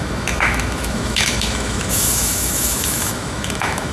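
Aerosol spray paint can hissing in one burst of about a second, starting around two seconds in, as paint is sprayed onto water in a bucket. A few sharp clicks come around it.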